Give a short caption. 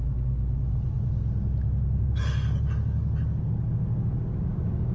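Steady low drone of a vehicle driving along a road: engine and road noise heard from aboard.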